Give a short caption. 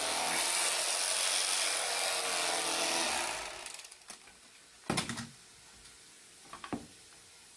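Cuisinart electric carving knife running, its motor buzzing as the blades saw through tender braised chuck roast.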